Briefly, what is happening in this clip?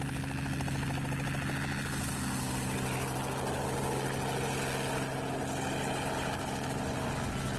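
Robinson R44 helicopter running with its main rotor turning.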